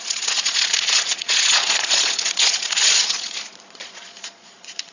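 Thin clear plastic bag crinkling as a phone case is handled and pulled out of it, busy for about three seconds, then dropping to faint handling noise.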